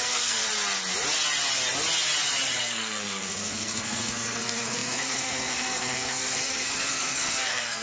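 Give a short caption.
Yamaha RX-King two-stroke single-cylinder engine revving through a racing-tuned, standard-look exhaust.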